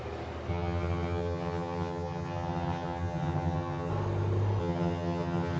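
A car passing by on the road, its engine and road noise swelling over several seconds to its loudest near the end and then easing off.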